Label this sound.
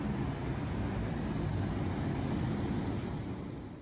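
traffic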